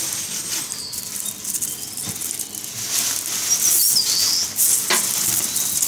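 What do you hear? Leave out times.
Dry natural-material model tree branches rustling and crackling as they are torn apart by hand over newspaper, with a few sharper snaps.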